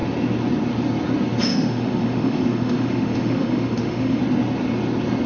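Ragdoll kitten suckling from a feeding syringe: a few faint small clicks over a steady low hum, with one louder click about one and a half seconds in.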